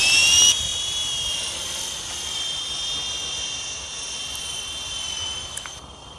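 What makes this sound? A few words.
RC helicopter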